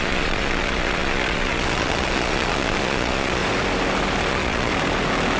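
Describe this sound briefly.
MD 530F light helicopter in flight, its turboshaft engine and rotors running steadily.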